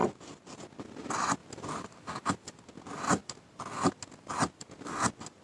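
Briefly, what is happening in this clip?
Hand-held V-tool cutting into a basswood carving blank.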